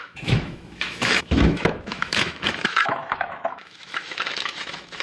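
Frozen fruit pieces and kitchen items clattering and knocking into a plastic blender cup and onto a counter, in irregular sharp knocks. Near the end a steadier rushing starts as liquid is poured in.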